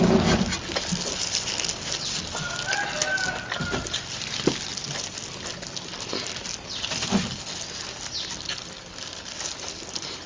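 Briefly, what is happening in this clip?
A rooster crowing and chickens clucking, over scattered sharp clicks and knocks.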